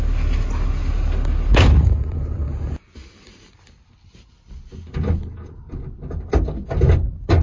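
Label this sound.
car door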